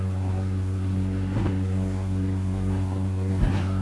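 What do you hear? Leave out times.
Steady low electrical hum with several overtones running through the sound system.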